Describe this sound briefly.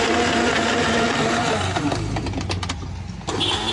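Small electric countertop blender running at speed, blending papaya juice.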